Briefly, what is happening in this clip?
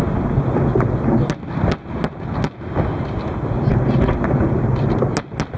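Fireworks display.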